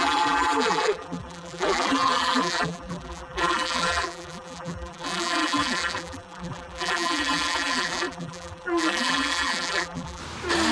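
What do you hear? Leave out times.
Electric windshield-washer pump switched on and off over and over.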